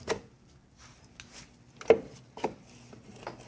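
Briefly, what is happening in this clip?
Screwdriver prying spring clips off an outboard motor's front panel.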